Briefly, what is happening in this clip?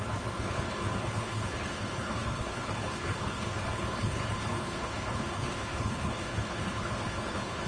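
Hayward pool heater running steadily just after firing up, a constant machine noise with a low hum and a few steady tones and no knocks. There is no banging or clanging, which is taken to mean the repair of its defective bypass has fixed the noise.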